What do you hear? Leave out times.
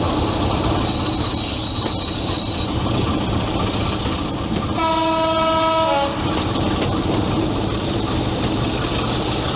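Diesel-hauled train on the move, with steady wheel-on-rail and engine noise.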